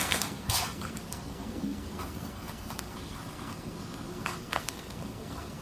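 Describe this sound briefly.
Small hand gouge cutting into a plywood woodcut block: a run of short scrapes and clicks as the blade bites and lifts chips.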